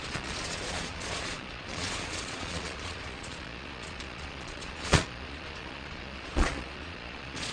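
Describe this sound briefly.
Plastic-bagged jersey being lifted out of a cardboard box and handled, the bag crinkling.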